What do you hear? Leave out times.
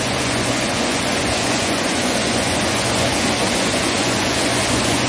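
Steady rushing of a mountain stream: an even, unbroken hiss of running water.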